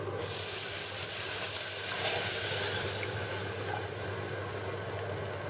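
Milk poured from a cup into a hot saucepan of cooked butter and flour (roux), a steady hissing rush that starts about half a second in.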